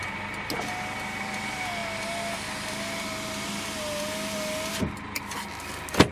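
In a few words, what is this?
power window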